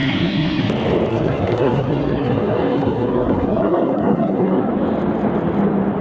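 Twin turboprop engines of E-2D Advanced Hawkeye aircraft droning steadily in flight, with a low propeller hum that grows stronger as one aircraft passes overhead. The sound changes character about a second in.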